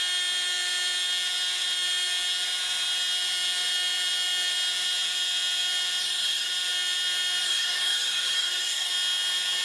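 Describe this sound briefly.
Proxxon mains-powered rotary drill running steadily in a pantograph engraver, its D-cutter milling nickel silver sheet: a constant high whine with cutting noise.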